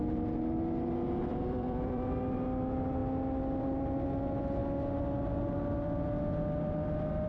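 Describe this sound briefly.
Sport motorcycle engine pulling steadily at highway speed.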